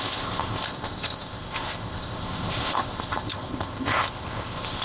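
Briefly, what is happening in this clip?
Kitchen food preparation: irregular clicks and knocks of utensils against dishes, with short scraping, hissing swishes scattered throughout.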